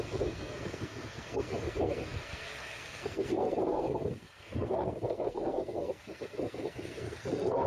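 A van driving slowly past on a town street, mixed with uneven gusts of wind buffeting the microphone.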